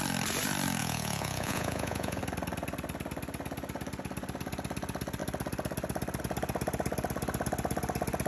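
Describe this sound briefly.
Small air-cooled single-cylinder engine, fitted with an aftermarket carburetor, running with its throttle worked by hand.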